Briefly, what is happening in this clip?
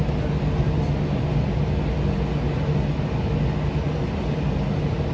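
Cabin sound of an Airbus A321's turbofan engines running steadily at low power, heard from a window seat beside the engine: a constant low hum over a steady rushing noise.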